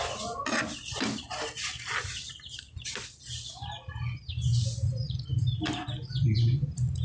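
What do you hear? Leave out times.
Knife, fork and metal tongs tapping and scraping on a plastic cutting board and a plate as roast chicken is carved and pulled apart: an irregular string of sharp clicks.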